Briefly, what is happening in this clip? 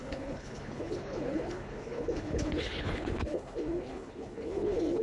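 Several Birmingham Roller pigeons cooing, their coos overlapping almost without pause, with a few brief rustling sounds mixed in.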